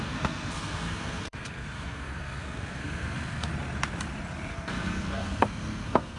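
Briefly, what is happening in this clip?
Hammer tapping paving blocks into place.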